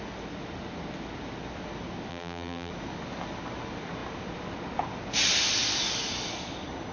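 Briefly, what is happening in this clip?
SEPTA Silverliner IV electric multiple-unit train standing at the platform with its onboard equipment running in a steady rumble.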